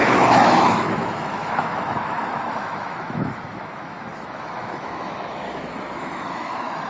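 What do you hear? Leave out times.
Road traffic.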